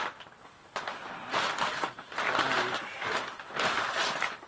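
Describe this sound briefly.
Packing material rustling and crumpling as it is dug out of a cardboard shipping box during unpacking, in four or five bursts with short pauses between.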